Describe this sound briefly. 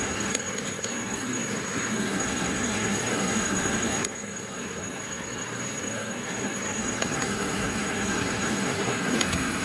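Yaskawa SGMG-03A2AB AC servo motor running on a test bench.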